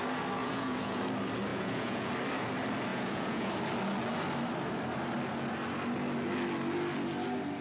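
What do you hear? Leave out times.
Several BriSCA F1 stock cars' V8 engines racing past at full throttle, their pitch rising and falling as the cars go by and accelerate.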